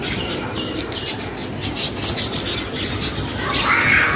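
Chilli plant leaves and stems rustling as hands pick chillies, with a few bird chirps.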